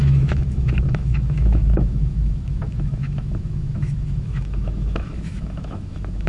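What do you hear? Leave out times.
Aerial tram cabin running along its cable: a steady low rumble and hum with scattered clicks and knocks, the rumble gradually easing.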